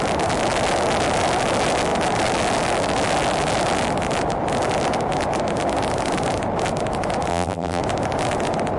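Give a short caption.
Loud wind rush on the microphone of a Honda Deauville NT650V motorcycle riding at speed.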